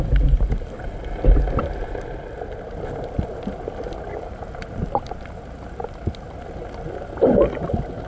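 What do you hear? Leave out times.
Underwater sound picked up by a camera in a waterproof housing below the surface.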